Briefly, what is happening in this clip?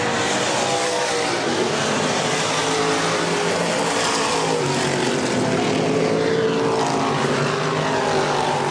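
Several dirt late model race cars' V8 engines running hard in a pack on a dirt oval. The engine pitch rises and falls as the cars go into and out of the turns.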